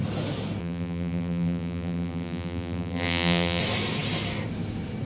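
A woman breathing hard during toe-touch stretches: a faint breath about half a second in, then one long, loud breath about three seconds in as she straightens up.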